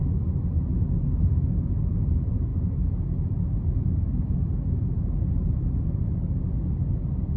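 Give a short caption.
Inside a moving car's cabin: a steady low rumble of tyre and engine noise from driving on the highway.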